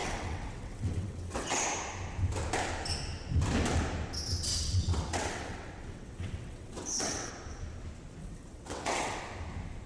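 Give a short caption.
A squash rally.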